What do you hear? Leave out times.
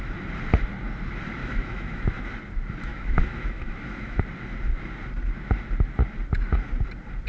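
Wind buffeting a helmet-mounted camera's microphone as a horse gallops cross-country, a steady low rumble broken by frequent irregular thuds from the horse's hooves on the turf.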